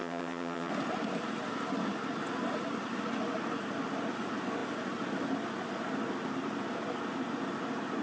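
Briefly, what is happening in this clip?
Ride-on 7¼-inch gauge miniature railway locomotive (a model SD40-2) running along the track: a steady mechanical drone of the running train, with a few sharp clicks.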